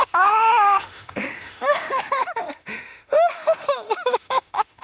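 A string of high, wavering voice-like cries and yelps, not words, with a few sharp clicks near the end.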